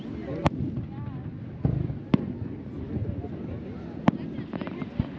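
Aerial firework shells bursting: about four sharp bangs spaced a second or two apart, with a brief spatter of smaller pops between them, over the steady chatter of a beach crowd.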